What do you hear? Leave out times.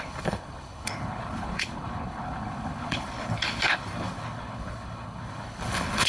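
Scattered sharp clicks and light knocks of glass lamps and small objects being handled and set down on a wooden table, a dozen or so in all, with brief rustling between them.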